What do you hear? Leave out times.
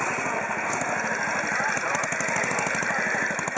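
AJS 350 trials motorcycle's single-cylinder four-stroke engine running as it is ridden through an observed trials section, with people talking over it.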